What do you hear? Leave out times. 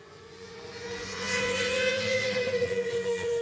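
A late-1990s McLaren-Mercedes Formula 1 car's V10 engine at high revs, its pitch climbing through each gear and dropping sharply at the upshifts.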